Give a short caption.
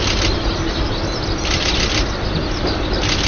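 Birds chirping.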